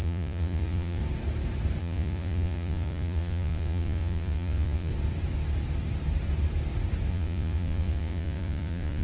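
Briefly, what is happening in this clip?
Airbus A380 cabin noise during takeoff and initial climb: a loud, steady low rumble of the engines at high thrust.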